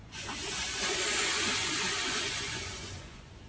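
A man's long, controlled exhalation through the mouth on the effort phase of a Pilates corkscrew leg circle: a steady hiss of breath that starts a moment in, lasts about three seconds and fades away.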